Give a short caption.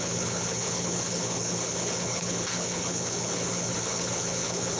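Steady machine hum of a PECVD plasma deposition system running a plasma step.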